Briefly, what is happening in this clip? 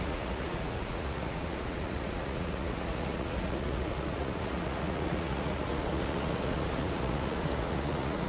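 Sea surf breaking and washing up on a beach.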